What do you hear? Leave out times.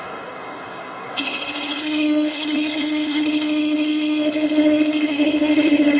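Wood lathe spinning an oak cup blank.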